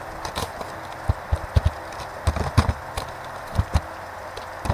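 Computer keyboard typing: about a dozen separate keystrokes at an irregular pace, with pauses of up to about a second between groups of keys.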